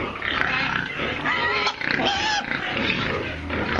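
Several domestic pigs vocalising close by in their pen, with a higher, pitched call near the middle.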